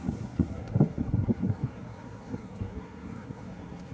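Low rumble inside a slowly moving car, with a run of irregular low thumps in the first two seconds that then settle into a steadier, quieter rumble.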